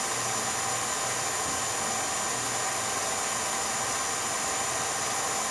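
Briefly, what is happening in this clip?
8mm film projector running: a steady motor whirr with hiss and a few fixed tones, unchanging throughout.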